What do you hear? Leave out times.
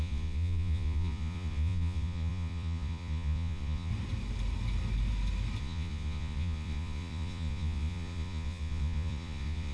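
Steady wind noise on the microphone over a beach background of breaking surf.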